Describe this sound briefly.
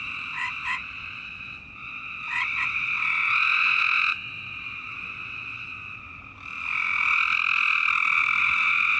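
A loud chorus of frogs calling.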